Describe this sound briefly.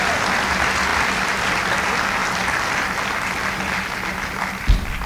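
Audience applauding, slowly dying away.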